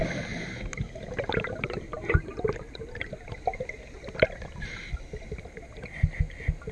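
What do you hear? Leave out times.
A scuba diver's regulator venting exhaled bubbles underwater.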